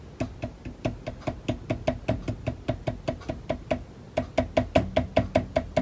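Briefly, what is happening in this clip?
A deerfoot stippler brush tapped rapidly against a canvas panel, stippling paint on.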